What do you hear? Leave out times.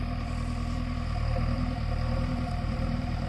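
JCB 3DX backhoe loader's diesel engine running steadily, its note wavering slightly.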